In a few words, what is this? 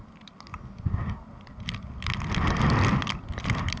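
wind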